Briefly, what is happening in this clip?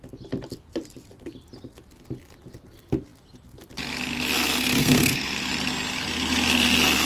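A few light clicks and taps as a sanding disc is pressed onto the grinder's hook-and-loop backing pad.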